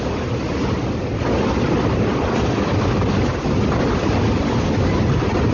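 Super typhoon wind blowing hard in gusts, a loud continuous rush of noise that swells about one and a half seconds in, with wind buffeting the microphone.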